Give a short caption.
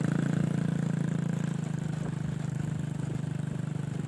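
Small motorcycle engine running at riding speed, its pitch drifting up and down a little as the throttle changes.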